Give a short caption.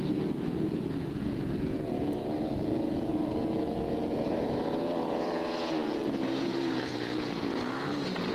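Several racing motorcycle engines running hard together, their pitch rising and falling as the bikes accelerate, slide through the corners and pass.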